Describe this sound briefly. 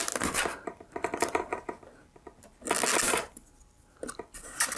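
Small plastic parts scraping and clicking against an EPO foam model airframe as they are pushed into molded slots: irregular rustling scrapes with a few clicks.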